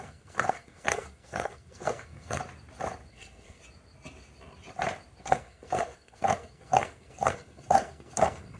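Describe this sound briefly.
Bottle gourd pieces coated in mustard oil and spices tossed in an aluminium pot.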